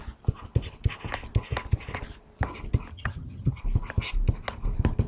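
A pen stylus tapping and scratching on a tablet writing surface as figures are written, heard as a string of irregular small clicks and taps, several a second.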